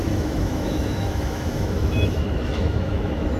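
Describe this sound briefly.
Steady low rumble of a running vehicle, with a constant hum underneath and a few brief faint high tones.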